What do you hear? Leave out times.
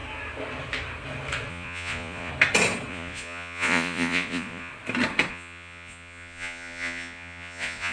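Aluminium pressure cooker lid being lifted off and set back on the pot.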